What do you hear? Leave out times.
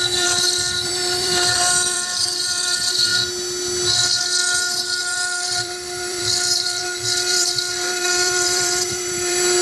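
Black Smith KS-1325 CNC stone carving router's spindle running with a steady whine as its engraving bit grinds into a stone slab, with a wavering gritty hiss from the cut.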